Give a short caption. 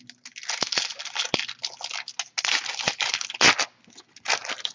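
Foil wrapper of a hockey card pack being torn open and crinkled by hand.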